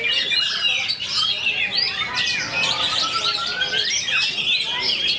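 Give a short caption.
Many caged oriental magpie-robins (kacer) singing at once: a dense, unbroken chorus of overlapping whistles and chirps.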